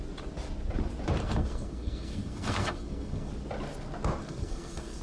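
Kitchen handling noises: a few soft knocks and a sharp clunk about three and a half seconds in, as a plastic gallon milk jug is fetched from the refrigerator.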